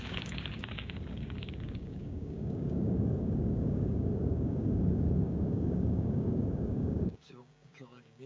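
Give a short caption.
Soundtrack of a projected video artwork played over loudspeakers.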